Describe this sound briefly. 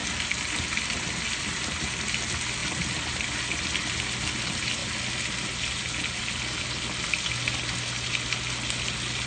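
Sausage, corn and vegetables sizzling in skillets on an electric stovetop, a steady crackling hiss.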